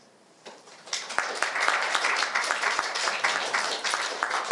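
Audience applauding, starting about a second in and easing off near the end.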